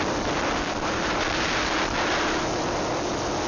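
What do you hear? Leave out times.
FPV quadcopter's motors and propellers buzzing at a nearly steady pitch, picked up by the onboard camera, under heavy wind rush on its microphone.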